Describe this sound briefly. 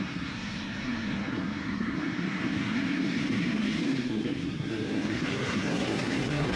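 Many motocross dirt bike engines revving together as a pack races past.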